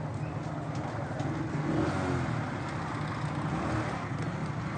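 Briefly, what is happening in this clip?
Honda CD-70's small single-cylinder four-stroke engine running steadily at low riding speed, with street noise around it.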